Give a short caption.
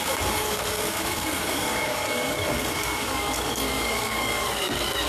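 Cordless stick vacuum cleaner running with a steady high whine, with a few sharp clicks and knocks.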